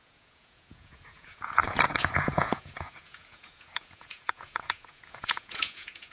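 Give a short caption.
Handling noise and scattered small clicks and knocks from a handheld camera being moved around a parked tractor.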